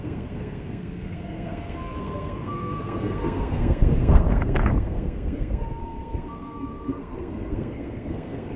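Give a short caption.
KRL Commuter Line electric multiple unit running into a station along the platform, its wheels rumbling on the rails as the cars roll past.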